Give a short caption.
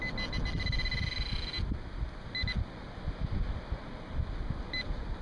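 A handheld metal-detector pinpointer beeping at one steady high pitch as it is worked through dug beach sand.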